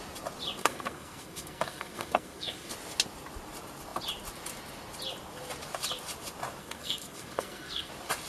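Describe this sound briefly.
Fingers crumbling and breaking up wet, hydrated coco coir in a thin plastic tray: soft rustling with scattered crackles and clicks from the tray. Birds call in the background.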